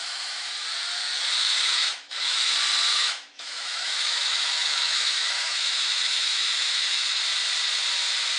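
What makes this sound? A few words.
power drill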